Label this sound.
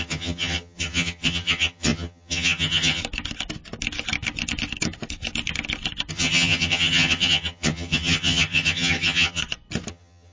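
clicking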